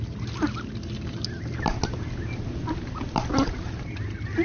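Domestic ducks on a pond calling faintly over a steady low background. Three sharp clicks cut through, the loudest sounds here: one about two seconds in and two close together about three and a half seconds in.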